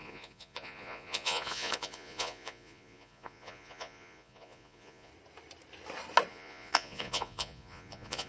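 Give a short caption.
Irregular metallic clinks, jingles and scrapes of bolts and hand tools being handled around a crankshaft pulley as a harmonic damper and its stretch bolts are fitted by hand.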